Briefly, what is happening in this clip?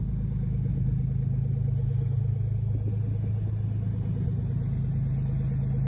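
Single-engine propeller plane's piston engine running with a steady low drone, heard from inside the cabin as it moves on the runway.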